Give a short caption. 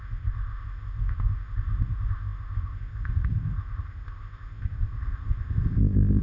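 Skis sliding over groomed snow while being towed up a Poma surface lift.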